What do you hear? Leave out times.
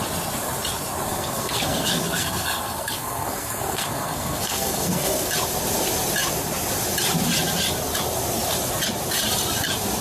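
Fried rice sizzling in a hot wok while a metal spatula stirs and tosses it, scraping and clanking against the wok many times.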